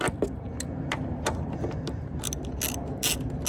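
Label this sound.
ratchet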